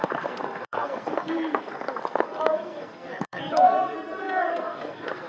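Several men's voices shouting and calling over one another at once, with scattered small knocks. The sound breaks off briefly twice, about a second in and again past the middle.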